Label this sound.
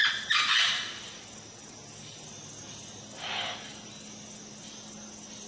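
parrot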